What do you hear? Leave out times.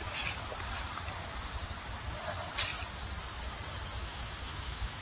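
Steady, high-pitched chorus of insects such as crickets: one unbroken shrill drone with no pauses.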